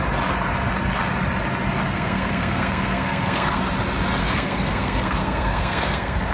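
Footsteps crunching on gravel, about one or two steps a second, over the steady low hum of a car engine idling.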